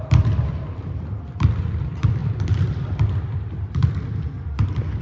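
Basketball bouncing on a hardwood gym floor: a string of irregularly spaced bounces, each echoing in the large hall.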